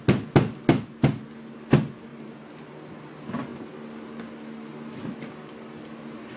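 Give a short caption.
A bus window pane knocked into its rubber gasket.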